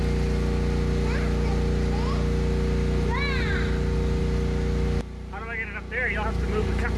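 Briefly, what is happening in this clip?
A steady low machine hum with one unchanging pitch, and short high chirps over it now and then.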